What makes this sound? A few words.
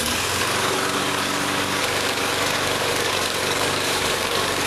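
lawn mower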